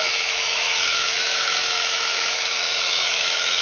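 Electric sheep shears buzzing steadily as they cut through a sheep's fleece, a constant motor hum under the hiss of the clipping.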